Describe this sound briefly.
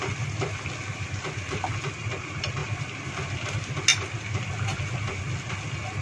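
Water boiling in a stainless steel pot over a gas burner: a steady low burner rumble under the bubbling of the water. A few sharp ticks.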